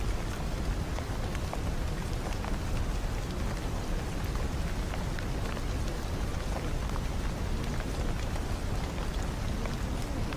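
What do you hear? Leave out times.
Steady rain falling: an even hiss with many small drops ticking through it, holding at the same level throughout.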